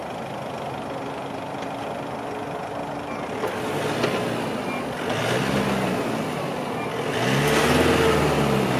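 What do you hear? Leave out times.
Nissan Navara pickup stuck in mud, its engine revving in repeated surges that rise and fall in pitch while the tyres spin without grip in the mud and wet grass.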